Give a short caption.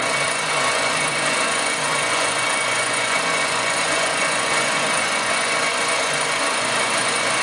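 Circa 1948 Gorton 8-1/2D vertical milling machine running.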